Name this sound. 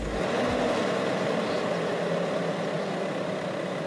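pickup truck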